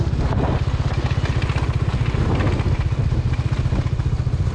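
Motorbike engine running at a steady cruising speed, heard from the pillion seat as a fast, even low pulsing.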